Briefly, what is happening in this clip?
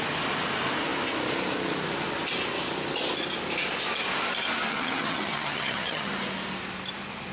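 Scattered light clinks of metal cutlery against dishes.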